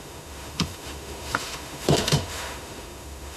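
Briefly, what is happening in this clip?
Plastic housing of a power strip being pried apart by hand: scattered light clicks and plastic rattles.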